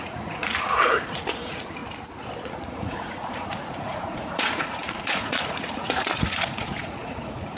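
Chain-linked nunchaku being swung and caught, giving a run of sharp clacks and chain rattles, several in quick succession from about four and a half seconds in.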